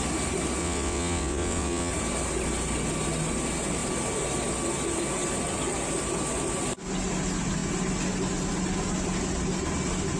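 Steady background of aquarium air pumps and water bubbling in the tanks, with a low hum. The sound cuts out for an instant nearly seven seconds in and comes back with a steadier low hum.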